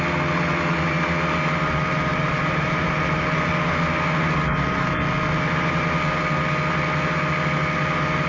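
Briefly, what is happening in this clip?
Camera drone's electric motors and propellers whirring steadily in flight, heard from its onboard camera.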